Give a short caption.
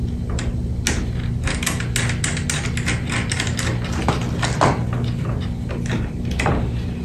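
Scattered small clicks and taps of metal on hard plastic as a bent steel L bracket and a bolt and nut are fitted into a plastic truck bed liner.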